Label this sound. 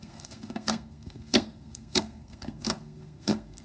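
slime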